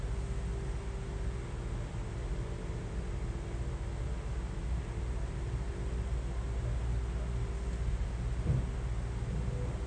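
Steady low mechanical hum and rumble with a constant humming tone, the kind of drone a room's running machinery makes; a short low thump about eight and a half seconds in.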